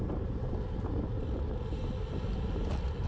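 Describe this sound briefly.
Steady wind rushing over the microphone of a camera on a road bike coasting downhill at speed.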